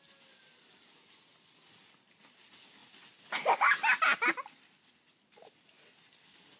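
A burst of high-pitched laughter, about a second long, some three seconds in, over a faint rustle of dry leaves as a German shepherd runs across them.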